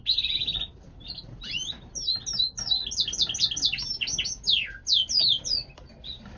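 Border canary cock singing: short buzzy trills, then a quick run of high notes sweeping downward, lasting several seconds before it stops near the end. The singer is the cock that its breeder reckons the fittest bird in the room, ready for breeding.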